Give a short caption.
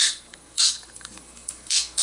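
Handling of a soda can.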